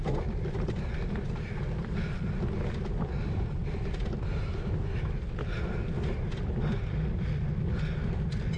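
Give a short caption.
A cyclocross bike ridden hard over rough ground. Wind rushes steadily on the microphone over a constant low rumble, with many small knocks and rattles from the bike.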